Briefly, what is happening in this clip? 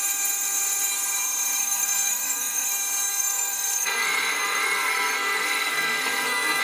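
CNC 6040 router's spindle running at high speed while a 2 mm carbide end mill cuts aluminium: a loud, steady whine made of several tones.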